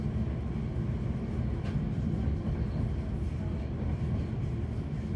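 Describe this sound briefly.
Steady running noise of a commuter train heard from inside the carriage: wheels on the rails and a continuous low rumble.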